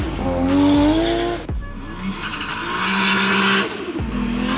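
A Nissan Skyline R34 drifting: the engine revs climb three times, falling away sharply between pulls, over the hiss and squeal of sliding tyres.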